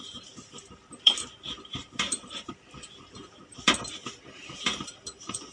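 Hand mixing flour in a stainless steel bowl: soft rubbing and scraping with several sharp metallic clinks and knocks against the bowl, about four of them spread through.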